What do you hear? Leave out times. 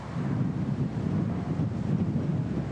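Combine harvester working through dry standing corn: a steady engine drone under the rattle and rush of the header and threshing.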